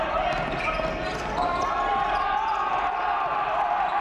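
Basketball being dribbled on a hardwood court during live play, in a series of short bounces, with players' voices calling out in a large echoing gym.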